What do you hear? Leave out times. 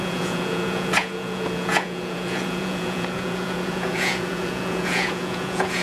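A knife slicing raw potato on a plastic cutting board.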